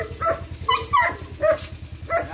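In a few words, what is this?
dog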